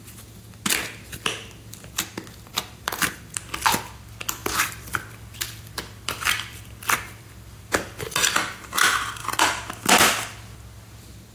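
Soft slime being pulled out of a plastic heart-shaped tub and dropped into a bowl of glossy slime, with the plastic tub handled: a run of short sticky pops and clicks at an uneven pace, loudest a little before the end.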